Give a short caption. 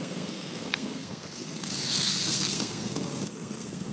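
Eggs and vegetables sizzling in a frying pan over a wood fire.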